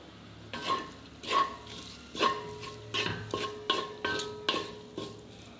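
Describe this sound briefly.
A spatula stirring cauliflower in a kadai, knocking against the metal pan about a dozen times with short ringing clinks.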